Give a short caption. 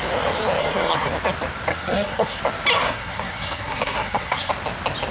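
A flock of chickens clucking as they peck and forage.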